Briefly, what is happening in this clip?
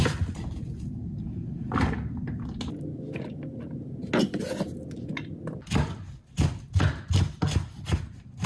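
Kitchen knocks and clatter of utensils and cookware.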